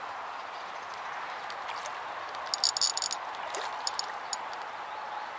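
Slingshot fishing reel clicking in quick runs as a hit carp fights and pulls on the line, over a steady background hiss. The first run starts about two and a half seconds in, with shorter ones after.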